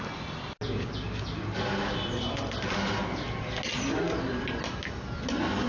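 Outdoor background sound: birds chirping in short, falling chirps here and there, with faint voices in the distance. The sound drops out briefly just before half a second in.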